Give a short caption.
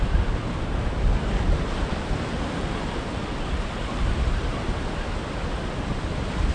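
Steady wash of small waves breaking and running up a flat sandy beach, with wind rumbling on the microphone.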